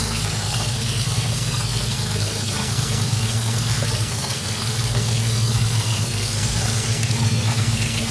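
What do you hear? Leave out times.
Small rock waterfall in a garden pond, water spilling and splashing steadily into the pool as a continuous trickle.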